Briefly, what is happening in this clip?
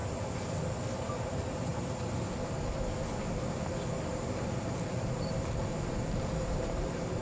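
Electric train running at a station.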